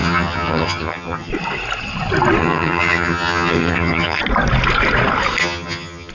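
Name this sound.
air bubbles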